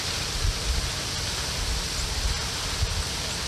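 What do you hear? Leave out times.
Steady outdoor hiss, with wind buffeting the microphone in uneven low rumbles several times.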